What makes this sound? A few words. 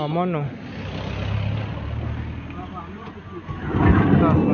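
vehicle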